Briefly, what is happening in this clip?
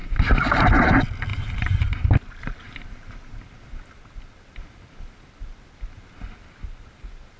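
Water splashing and sloshing at the foot of the bank, with heavy knocks and rubbing on the microphone.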